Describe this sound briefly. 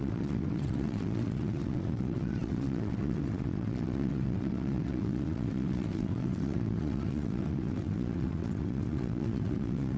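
Cabin noise of a Boeing 787-8 on its takeoff run: a loud, steady low roar from the engines at takeoff power and the wheels on the runway, carrying on through liftoff.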